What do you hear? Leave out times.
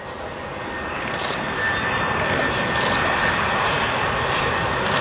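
Airbus A320's CFM56-5B jet engines on approach to land.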